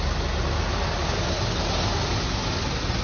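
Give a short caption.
Steady road and engine noise inside a moving car's cabin.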